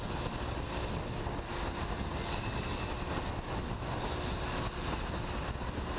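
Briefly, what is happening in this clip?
Steady wind noise on the microphone of a moving Honda Lead scooter, with the scooter's engine humming underneath.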